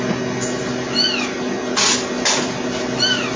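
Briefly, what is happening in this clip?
A cat meowing repeatedly.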